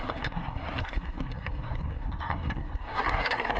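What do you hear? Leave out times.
Wind buffeting the microphone of a chest-mounted action camera as a mountain bike descends a dry gravel and dirt trail at speed, with tyres crunching over loose stones and the bike rattling.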